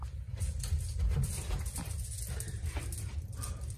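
Soft footsteps on a carpeted floor, a few dull thuds, over a steady low rumble.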